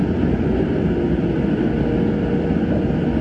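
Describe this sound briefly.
Sanyo Electric Railway Aboshi Line electric train heard from inside the car, running with a steady rumble of wheels on track.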